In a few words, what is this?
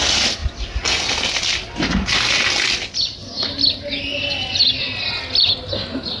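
rustling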